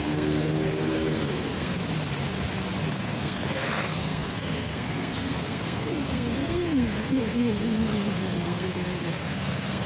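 Steady high-pitched insect drone with short falling chirps repeating about once a second. Faint wavering low tones come in early on and again past the middle.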